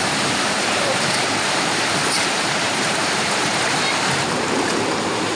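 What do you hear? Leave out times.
Shallow rocky river running over stones: a steady wash of rushing water.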